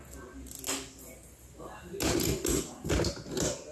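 Colouring pens being handled against each other and the table: one light click a little under a second in, then a quick run of about five sharp clacks in the second half.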